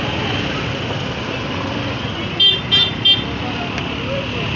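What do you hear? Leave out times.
Busy market street traffic: vehicle engines running at low speed with a steady hum of passing traffic and people's voices.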